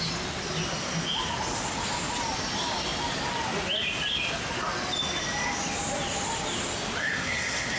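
Several birds chirping and calling in short, scattered notes over a steady background hiss.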